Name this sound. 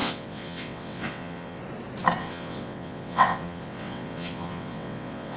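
fly-tying tools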